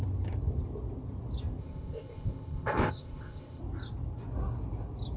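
A single sharp click about three seconds in, over a steady low rumble: the plastic connector of a BMW N52 engine wiring harness snapping into place as it is pushed home.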